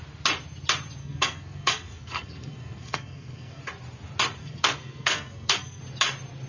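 Repeated sharp knocks, about two a second, like blows of a hammer on a hard surface. They come in two runs with a short pause between, over a steady low hum.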